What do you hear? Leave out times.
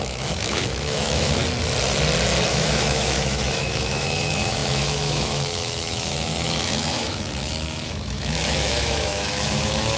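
Several compact demolition-derby cars' engines revving hard at once, their pitch rising and falling as the drivers accelerate, ram and spin their wheels in the dirt.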